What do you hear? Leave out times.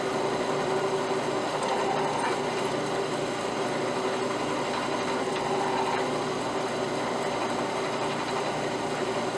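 Drill press running steadily as a number 6 drill bit cuts down through an oil pan drain plug held in a vise.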